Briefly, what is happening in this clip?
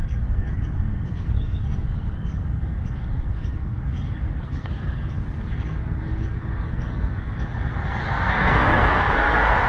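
Small birds chirping repeatedly over a low rumble.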